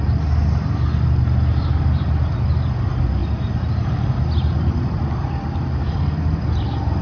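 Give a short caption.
Steady low rumble of street traffic, with faint short high chirps now and then.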